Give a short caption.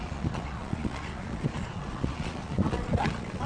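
Horse's hoofbeats on a sand arena as a horse canters.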